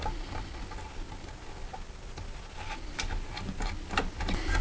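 Light, irregular clicks and ticks of a small nut being threaded by hand onto a toggle switch's threaded bushing in an ABS plastic case, growing more frequent in the second half.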